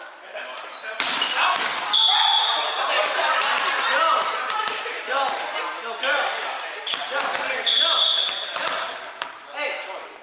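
Indoor volleyball play in a reverberant gym: repeated thumps of the ball off players' arms and the floor, with players calling out. Two brief steady high-pitched tones sound, about two seconds in and again near eight seconds.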